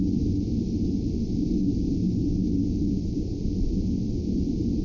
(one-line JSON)
{"title": "Cardon Central, Región de Magallanes y de la Antártica Chilena, Chile - storm log - Corre Tabas hilltop", "date": "2019-03-11 14:02:00", "description": "Corre Tabas hilltop, wind SW 35 km/h\nOne hour hike south from the end of the road-construction. Since August 2011 the Chilean Army is building a road south from the Azopardo River to Yendegaia Bay, which will provide the first road access to the Chilean section of the Beagle Channel.", "latitude": "-54.62", "longitude": "-68.73", "altitude": "751", "timezone": "America/Punta_Arenas"}